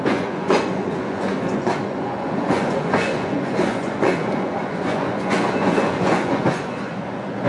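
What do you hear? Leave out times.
Passenger train running at low speed, its carriage wheels clattering irregularly over rail joints and points over a steady rumble, heard from inside the last coach.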